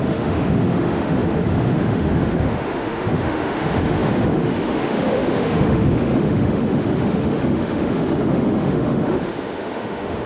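Ocean surf breaking and washing up on a sandy beach, a steady rushing sound, with wind buffeting the microphone.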